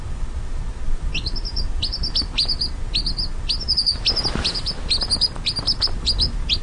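Quail chick peeping: a rapid run of short, high peeps, several a second, starting about a second in.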